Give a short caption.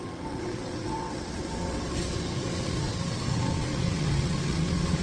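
PVC panel extrusion line running.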